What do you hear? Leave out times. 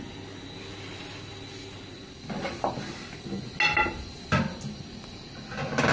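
Pots, dishes and utensils being handled.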